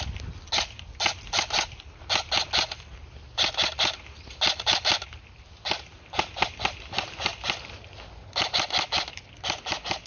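EMG Salient Arms GRY airsoft electric gun (AEG) M4 with a G&P I5 gearbox firing many single sharp shots in quick strings, each the snap of the gearbox cycling and the BB leaving the barrel.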